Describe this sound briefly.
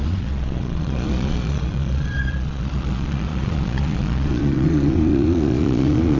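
The Italika DT 125's single-cylinder four-stroke engine pulls through the gears, climbing in pitch and dropping back several times, under steady wind and road noise on the move.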